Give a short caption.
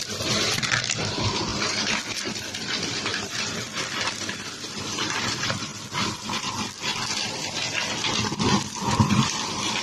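Shark vacuum cleaner running over carpet, sucking up a pile of fluff, popcorn kernels and craft bits, with many clicks and rattles as the hard pieces go up the nozzle. The sound swells and drops as the nozzle works into the pile.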